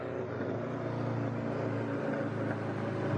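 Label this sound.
car engine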